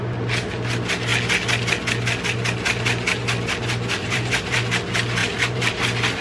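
Rainbow sprinkles being shaken out over ice cream on a steel cold plate: a quick, even rattle of about four or five shakes a second, beginning about half a second in. Under it runs a steady low hum from the cold plate's refrigeration unit.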